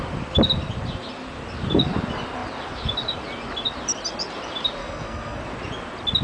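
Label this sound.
goldfinch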